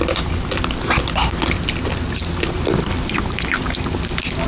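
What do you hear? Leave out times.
Popping candy crackling in the mouth: many small sharp pops and clicks at irregular intervals, mixed with chewing.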